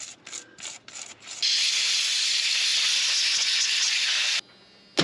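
Socket ratchet clicking in quick, even strokes, about five a second, on the spark plugs of a Ford 302 V8. Then a loud, steady hiss of air for about three seconds that cuts off abruptly, and after a short break another loud noise begins near the end.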